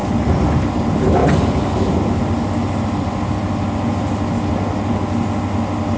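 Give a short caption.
Inside a Class 345 electric multiple unit running at speed: a steady hum with several low steady tones, broken by occasional knocks and rattles.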